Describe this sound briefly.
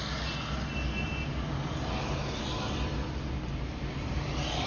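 Car's engine and road noise heard from inside the cabin as it rolls slowly in through a gate.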